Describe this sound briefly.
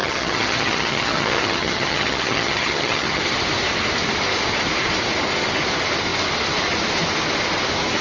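A 200 TPH three-stage stone crushing plant running, with its crushers and conveyor belts making a loud, steady, unbroken mechanical clatter.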